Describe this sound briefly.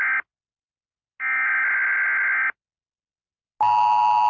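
Emergency Alert System activation.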